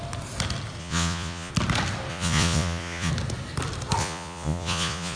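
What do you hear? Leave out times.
Soccer ball being juggled.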